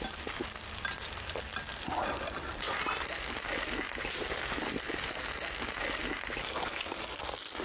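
Slices of pork belly sizzling on a round griddle pan: a steady hiss with many small pops and crackles.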